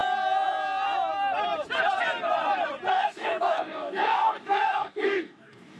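A group of men shouting together in a celebration huddle: one long held shout, then a rhythmic chant of short shouts, about two or three a second, that breaks off near the end.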